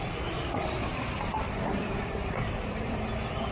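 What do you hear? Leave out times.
Insects, likely crickets, chirping faintly in short high pulses. A few short clicks and taps break in.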